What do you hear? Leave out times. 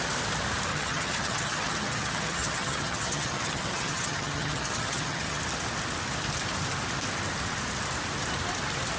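Heavy rain falling steadily, pouring in streams off the edge of a corrugated roof: an even, unbroken hiss of downpour.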